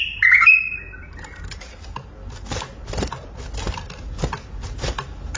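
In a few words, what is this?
bulbul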